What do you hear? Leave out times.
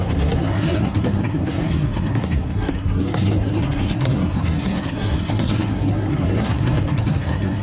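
Steady engine and road noise of a moving vehicle on a concrete road.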